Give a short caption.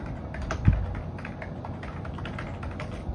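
Typing on a computer keyboard: irregular keystroke clicks over a steady hum.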